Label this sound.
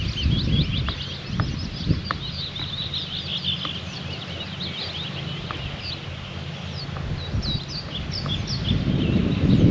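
birds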